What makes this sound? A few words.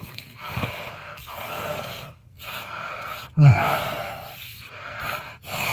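breathing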